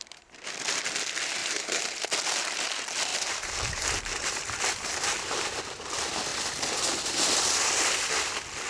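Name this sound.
aluminium foil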